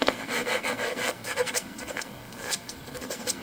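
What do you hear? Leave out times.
Soft pastel stick scratching across rough Fabriano paper in a series of short, faint strokes as terracotta ochre is laid down.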